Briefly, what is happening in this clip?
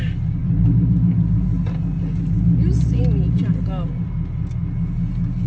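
Steady low rumble of road and engine noise inside a moving car's cabin.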